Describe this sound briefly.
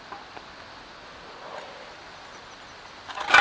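Handling of aluminium mess tins and food pouches: small ticks and a soft rustle.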